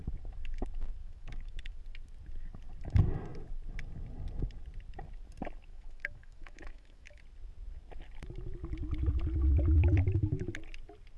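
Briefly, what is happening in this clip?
Underwater sound picked up by a diver's camera.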